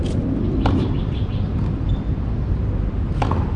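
Outdoor tennis court ambience: a steady low background rumble with a few sharp knocks of a tennis ball, and brief high bird chirps around the middle.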